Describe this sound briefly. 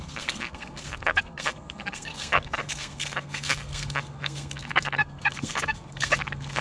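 XP Deus 1 metal detector with a small coil sounding a rapid, irregular string of short buzzy tones as it sweeps over ground thick with trash.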